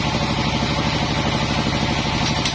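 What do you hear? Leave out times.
Sawmill machinery running steadily, not cutting: an even drone with a low, constant hum.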